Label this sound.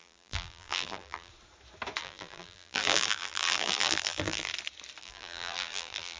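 freezer bag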